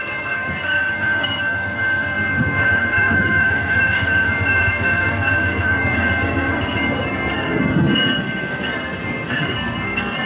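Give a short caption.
Amtrak P42DC diesel locomotive sounding its air horn, a steady multi-note chord held through its approach and growing louder. As the passenger cars pass, the wheels clatter over rail joints in sharp, regular clicks.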